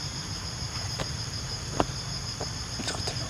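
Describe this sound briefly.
Steady high-pitched chorus of insects, with a few faint clicks.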